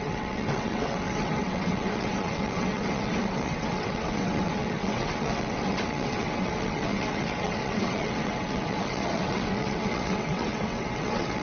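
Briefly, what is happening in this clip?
Mobile apple press running steadily, its mill and pulley-driven machinery giving a continuous mechanical hum with a few held tones.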